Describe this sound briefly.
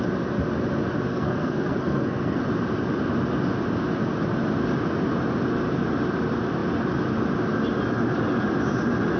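Daejeon Metro Line 1 subway train heard from inside the car as it pulls away and runs through a tunnel.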